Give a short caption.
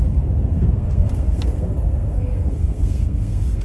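Steady low rumble of a car moving in city traffic, engine and road noise heard from inside the car.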